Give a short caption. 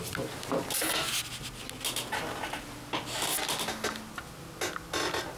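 A small puppy scrabbling on a fleece blanket and a wooden floor: irregular claw clicks, scratches and rustling of the fabric.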